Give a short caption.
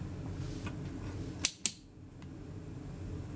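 Sharp handling clicks of capacitors and test leads being worked on a capacitor tester.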